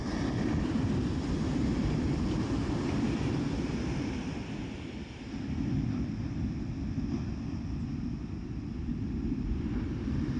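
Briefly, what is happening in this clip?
Ocean surf breaking on a sandy beach, mixed with wind buffeting the microphone.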